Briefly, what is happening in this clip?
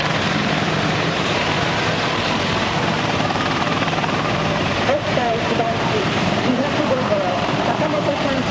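Several military helicopters, including an AH-1 Cobra and OH-6s, flying low past as a steady rotor and turbine drone.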